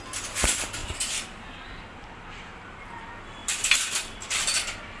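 A metal spoon clinking and scraping against a steel bowl in two short spells about three seconds apart, with a sharp click early in the first.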